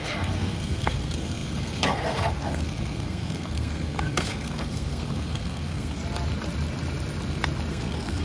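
Pork carnitas sizzling on a flat steel cooking tray, a steady crackling hiss, with a few short metal spatula scrapes and clicks, the loudest right at the start and about one and a half seconds in.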